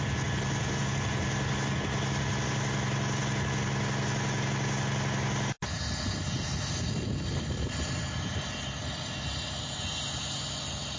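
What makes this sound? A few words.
fire truck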